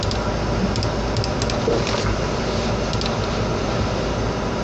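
Computer mouse clicking: a handful of short, sharp clicks, mostly in quick press-and-release pairs, spaced irregularly, over a faint steady hum.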